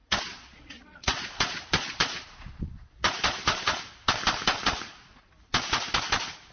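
Gunshots from a 9 mm Glock 17 in a Hera Arms Triarii carbine chassis, fired fast in strings of two to five shots with short pauses between strings.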